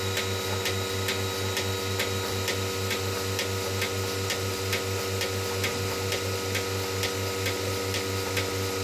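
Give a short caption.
Portable bucket milking machine running on a cow: the vacuum pump motor hums steadily while the pulsator ticks in a fast, even rhythm, drawing milk into the can.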